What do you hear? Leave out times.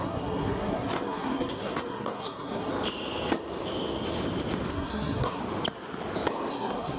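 Tennis balls being bounced and struck on an indoor court, sharp repeated pops and bounces, with short high sneaker squeaks here and there, over steady background noise.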